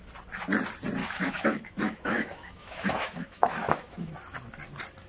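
Puppies play-fighting, making a run of short growls and whines, one after another about every half second, thinning out over the last second or so.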